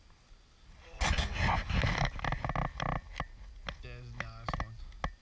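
A largemouth bass splashing and thrashing in shallow pond water as it is grabbed by hand and lifted out, a sudden loud burst about a second in that lasts about two seconds. It is followed by scattered sharp clicks and a short held voice sound.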